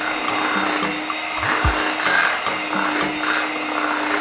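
Scarlett electric hand mixer running steadily, its beaters churning through whipped cream and condensed milk in a glass bowl: a constant motor hum under a rough, uneven churning noise.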